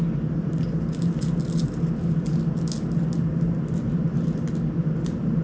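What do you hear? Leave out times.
Small plastic clicks and rattles from handling a GEPRC CineLog 35 cinewhoop drone and fitting an action camera onto its mount.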